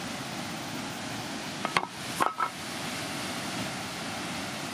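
Waterfall rushing steadily, with two short chirps about two seconds in.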